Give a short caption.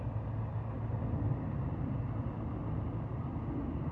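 Four-engined jet airliner flying high overhead, its engines making a steady low rumble.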